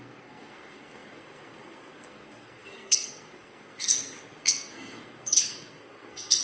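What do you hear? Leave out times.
Caged lovebirds giving short, shrill, high-pitched chirps.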